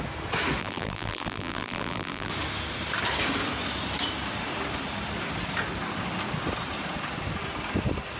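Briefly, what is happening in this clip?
Cross-feed veneer splicing machine running: a steady mechanical hum broken by scattered sharp clicks and clatters.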